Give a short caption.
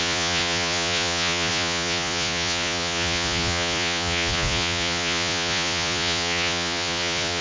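Heavy rain pouring down onto a swimming pool and paved deck: a dense, steady hiss with scattered ticks of individual drops.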